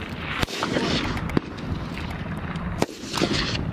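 Gunfire on a firing range: a few sharp, separate shots spaced about a second or more apart, the loudest about half a second in and again about three seconds in, over a steady background rush.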